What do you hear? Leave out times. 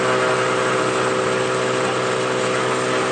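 Lake Renegade 250 amphibian's six-cylinder piston engine and pusher propeller at takeoff power, heard inside the cockpit: a loud, steady drone made of several even tones.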